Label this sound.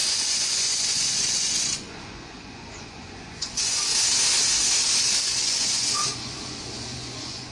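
welding machine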